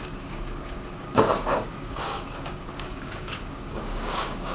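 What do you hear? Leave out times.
Trading cards slid across and picked up off a tabletop: faint, scattered swishes and light taps.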